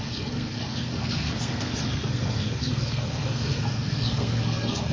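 Birds chirping over and over in short, high, falling notes, over a steady low hum from the tub's electric aquarium air pump.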